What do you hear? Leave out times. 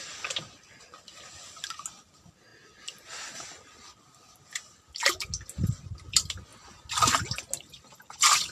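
Water dripping and trickling into a shallow tub as water is added little by little to acclimatise shrimp fry.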